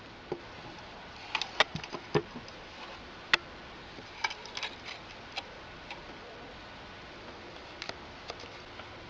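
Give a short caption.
Irregular sharp clicks and light wooden knocks from a walnut box being handled, its latch hardware worked and its lid lifted open, over a faint steady hiss.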